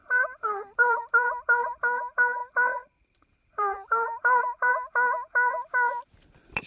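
Turkey yelps made by a hunter calling turkeys: two even runs of about eight yelps, roughly three a second, with a short pause between. A sharp click and a brief hiss follow near the end.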